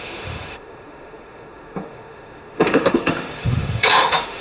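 A metal utensil clattering against a stainless steel cooking pot: a quiet stretch, then two quick runs of sharp knocks and scrapes about two and a half and three and a half seconds in.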